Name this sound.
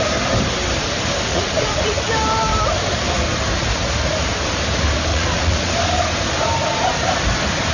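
flowing water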